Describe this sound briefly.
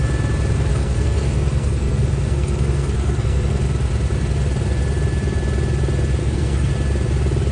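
Helicopter in flight heard from inside the cabin: a loud, steady low drone of rotor and engine, with a thin high whine that comes and goes.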